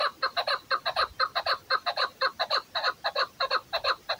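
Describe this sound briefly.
Chukar partridge calling.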